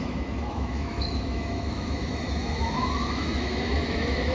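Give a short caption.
London Underground S7 Stock train at a platform.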